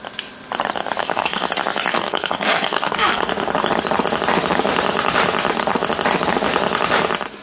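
Water pipe bubbling rapidly and steadily during one long inhalation of about six and a half seconds, starting about half a second in and stopping abruptly near the end.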